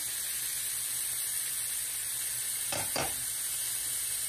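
Ribeye steak sizzling steadily as it sears in a hot pan on medium-high heat, its freshly turned side down. About three seconds in come two short clicks.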